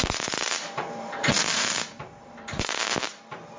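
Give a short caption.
Angle grinder's abrasive disc cutting through a piece of steel, throwing sparks.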